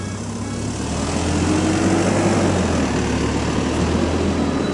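A motor vehicle's engine running close by as it passes: a low steady hum with a rush that grows louder to a peak about two seconds in, then fades.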